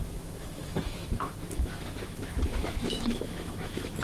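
Two dogs moving about up close: scattered light clicks and soft knocks of their steps and movement, with no barking.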